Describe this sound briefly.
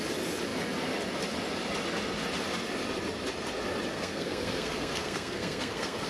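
Steel wheels of freight tank wagons rolling past on the rails close by: a steady rumble with a constant run of clicks over the rail joints.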